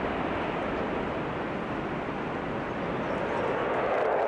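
Airbus A350-1000's two Rolls-Royce Trent XWB turbofan engines running at high power as the airliner starts its takeoff roll: a steady jet rush that swells louder about four seconds in.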